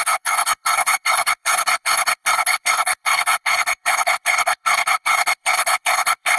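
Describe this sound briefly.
Audio wrecked by being re-exported thousands of times: a thin, tinny, noisy buzz with several held tones and no bass.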